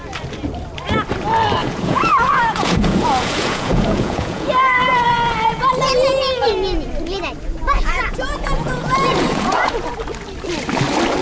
Children playing and swimming in the small port of the Island of Rava, Croatia